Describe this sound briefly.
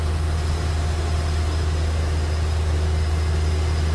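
ESCO PM III 1530 CNC abrasive-wire profile saw running while it cuts a dense polyisocyanurate foam block.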